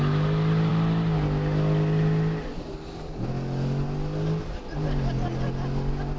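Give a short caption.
A Corvette's 6.2-litre V8 pulling hard under acceleration, heard from inside the cabin.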